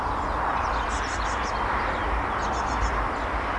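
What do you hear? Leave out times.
Outdoor field ambience.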